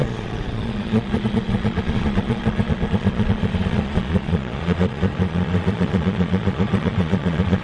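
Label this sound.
tractor engine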